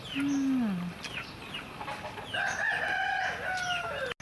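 A rooster crows once, a long call held steady and then falling at the end, about two and a half seconds in. Thin, quick falling peeps from small birds or chicks come and go, and a short low hum that drops in pitch is heard near the start.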